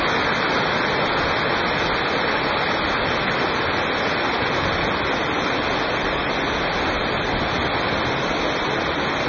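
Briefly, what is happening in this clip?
Steady rush of water from a small waterfall pouring onto rocks, together with the stream flowing away below it.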